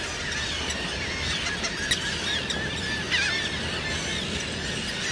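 A seabird colony calling: many short, high calls rising and falling in pitch and overlapping, over a steady wash of surf on rocks.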